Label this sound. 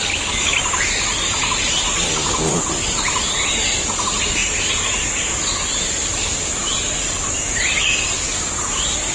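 birds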